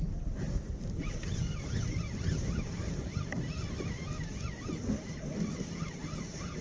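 Wind buffeting the microphone, with the repeating whir of a spinning fishing reel being cranked to bring in a hooked fish.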